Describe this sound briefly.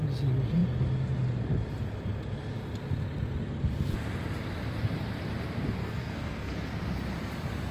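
Inside a car driving on a wet road in the rain: steady engine and tyre noise.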